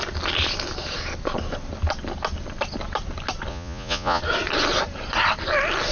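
Close-miked eating of cooked octopus: wet lip smacks and chewing in a quick run of about three a second. There are two stretches of noisy sucking and heavy breathing, one at the start and one near the end.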